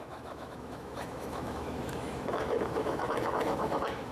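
Wood glue squeezed from a plastic squeeze bottle onto a thin wooden wedge, with rubbing and scratching of the wedge and nozzle. The scratchy strokes grow busier over the last couple of seconds.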